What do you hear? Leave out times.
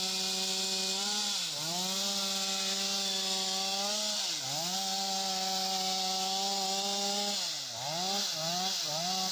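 Two-stroke chainsaw cutting into the trunk of a sengon (albizia) tree at full throttle, its engine note dipping briefly each time the chain is loaded in the cut.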